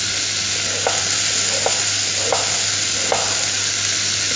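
Sliced leek, onion and garlic sizzling steadily in olive oil in a saucepan. Over the sizzle, a kitchen knife cuts through a raw potato onto a wooden chopping board with four sharp knocks, a little under a second apart, and a few fainter taps near the end.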